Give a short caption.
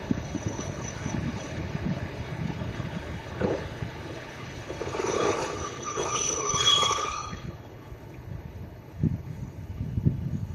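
PKP Intercity EP07 electric locomotive running light at walking pace, its wheels rumbling on the rails.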